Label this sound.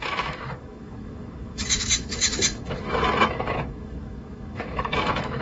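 servo motor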